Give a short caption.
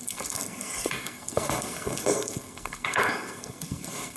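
Close-miked eating with the hands: wet chewing, lip smacks and fingers squishing curry-soaked rice, in a run of short irregular wet clicks.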